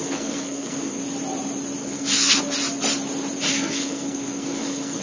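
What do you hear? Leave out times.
Cloth wiping marker writing off a whiteboard: a few short swishing strokes.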